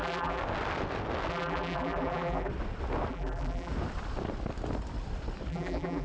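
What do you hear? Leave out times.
Wind rushing over the microphone of a chin-mounted GoPro on a mountain bike riding down a dirt singletrack, a heavy steady rumble, with the noise of the tyres on loose dirt swelling louder several times.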